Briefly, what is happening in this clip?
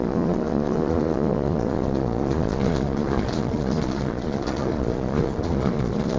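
Optare Solo single-deck diesel bus heard from inside the saloon while under way: steady engine and road noise.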